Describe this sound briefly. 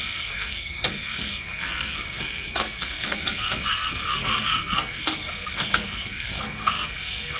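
Steady chorus of night insects and frogs, with scattered sharp metallic clicks and taps from a small spanner working a bolt on a metal bar clamp.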